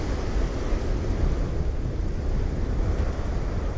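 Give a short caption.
Ocean surf breaking and washing up the beach in a continuous rush, with strong wind buffeting the microphone in a heavy low rumble.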